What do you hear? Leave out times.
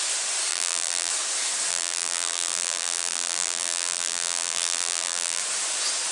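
Friction feeder running.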